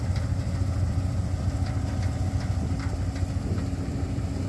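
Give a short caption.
New Holland TR86 combine harvesting soybeans: its engine runs steadily under load along with the working header and threshing machinery.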